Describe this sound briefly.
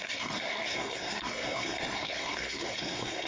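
Underwater sound picked up by a camera in a waterproof housing.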